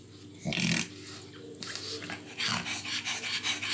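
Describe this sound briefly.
Adult pug snuffling and snorting in short, irregular bursts.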